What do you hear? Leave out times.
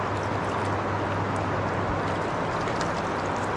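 Steady hum of a boat motor running on a bass boat, under an even wash of water noise.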